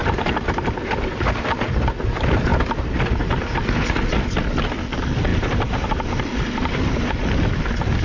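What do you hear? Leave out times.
A mountain bike descending a rough dirt trail: tyres rolling and the bike rattling and knocking over rocks and roots, with wind rushing over the microphone.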